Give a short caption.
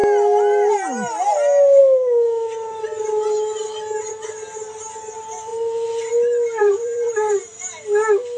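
Greyhounds rooing, the breed's drawn-out singing howl.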